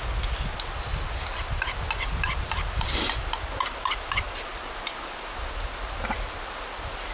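A pocket knife slicing raw beef on a stone, the blade ticking against the rock in a run of light clicks, busiest in the middle, over a low background rumble.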